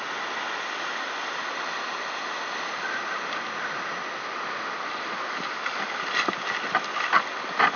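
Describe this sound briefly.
Ocean surf breaking on a rocky lava shore, a steady rush of noise.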